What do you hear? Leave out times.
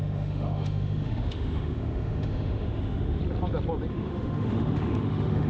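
Fishing cutter's engine running steadily, a low drone, with faint voices over it.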